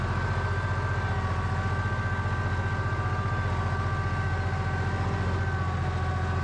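Ursus C-360 tractor's three-cylinder diesel working hard in first gear pulling a plough, a steady low engine beat with a whine above it. Near the end the engine slows, dropping in pitch and loudness.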